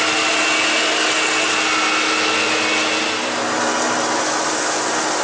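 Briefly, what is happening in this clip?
Electrolux Grand Marquise model 1521 canister vacuum cleaner running steadily while its floor nozzle is pushed back and forth over carpet, picking up crumbs. Its whine wavers in pitch as the nozzle moves.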